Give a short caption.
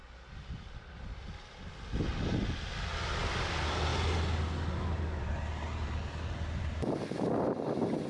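Nissan Pathfinder's engine pulling under load as the SUV climbs a deep-snow track.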